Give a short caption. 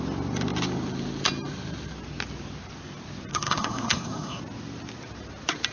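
Camera handling and zoom noise: several sharp clicks.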